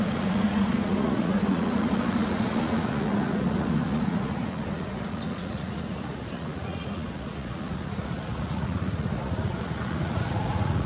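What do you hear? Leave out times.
Steady outdoor background noise.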